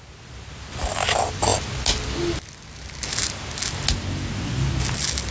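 Hands working cold butter into flour in a glass bowl: soft rustling and scraping, with two sharp clicks, about one and a half and three and a half seconds in. Near the end a louder steady hiss begins as water is poured into the crumbly dough.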